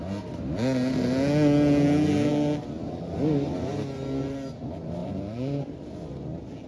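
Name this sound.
motorcycle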